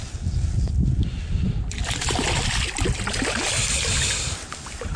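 A hooked fish splashing and thrashing at the water's surface as it is brought to hand, in a run of irregular splashes starting about two seconds in, with a louder burst near the end.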